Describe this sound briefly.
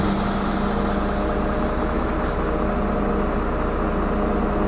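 Interior noise of a Karosa B961 articulated diesel city bus: the engine runs with a steady low hum.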